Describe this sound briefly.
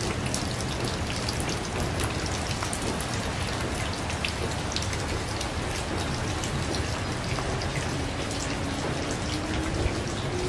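Steady tropical rain falling on garden leaves, grass and paving, with many separate drop hits ticking through the hiss.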